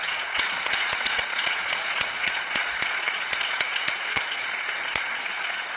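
Applause from a roomful of people: steady clapping of many hands, with some single sharp claps standing out.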